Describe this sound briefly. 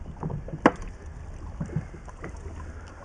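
Wind buffeting the microphone aboard a drifting inflatable fishing boat, a steady low rumble, with scattered knocks as a red snapper is hauled aboard by hand.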